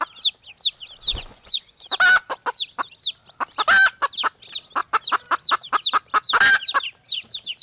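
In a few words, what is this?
chicken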